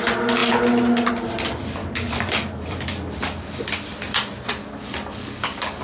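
Brown paper bag crinkling and rustling as it is folded and rolled shut by hand, in irregular papery crackles.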